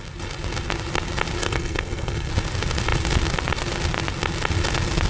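Static hiss fading in, with irregular sharp crackles and pops through it, cutting off abruptly just before the end.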